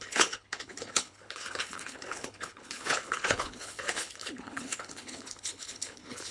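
Cardboard box and paper packing being handled and pulled apart: irregular rustling, crinkling and scraping with scattered small clicks.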